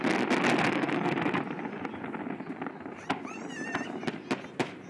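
Aerial fireworks shells bursting, a dense crackling barrage for the first second and a half, then thinning to separate sharp bangs. A brief warbling whistle comes about three and a half seconds in.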